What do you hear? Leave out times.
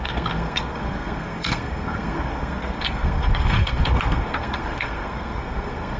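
Typing on a computer keyboard.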